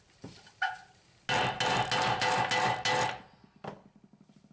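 About six quick, ringing metal-on-metal hammer blows on a tool wedged against the steel bearing race in an NP208 transfer case's aluminum rear cover. The blows start about one and a half seconds in and stop about three seconds in. They are an attempt to drive out the stuck front output shaft rear bearing race, which is not moving.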